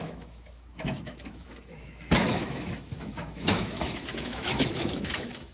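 Corrugated metal roofing sheets being pried up and shifted with a snake hook: an irregular run of clanks, scrapes and knocks, the loudest a sharp clank about two seconds in, with rustling in the brush between.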